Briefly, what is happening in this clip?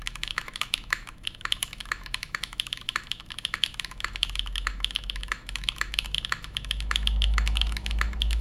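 Steady fast typing on a gasket-mounted TYP 65+ mechanical keyboard with lubed Gateron Pure Berry switches, a carbon fiber plate and GMK keycaps: a dense stream of key clacks.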